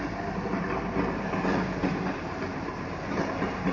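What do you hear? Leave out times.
Hino concrete mixer truck running steadily, its diesel engine driving the rotating drum as it discharges concrete.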